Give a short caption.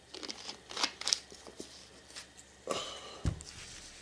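Close-miked eating: chewing orange chicken and brown rice, with scattered crunches and clicks of a plastic fork against a foam takeout box.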